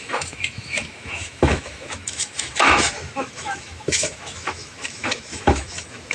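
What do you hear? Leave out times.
Kitchen knife chopping banana blossom on a wooden cutting board.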